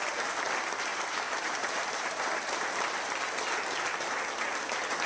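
A small crowd applauding: steady, dense clapping throughout.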